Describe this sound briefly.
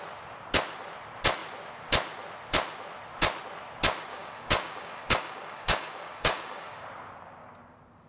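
Twelve shots from a Walther PPQ M2 .22 LR pistol firing CCI Stinger 32-grain hollow points.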